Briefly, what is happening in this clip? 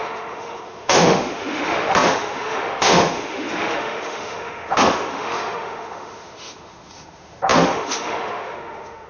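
Gunshots on a shooting range's firing line.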